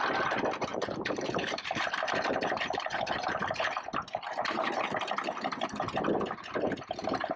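Anchor chain rattling out over the yacht's bow fitting as the anchor is let go: a fast, continuous metallic clatter that eases off briefly a couple of times.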